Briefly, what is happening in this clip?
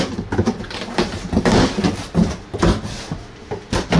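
Cardboard shipping box being handled and opened: flaps scraping and folding back, foam packing inserts rustling, with irregular knocks and clicks throughout.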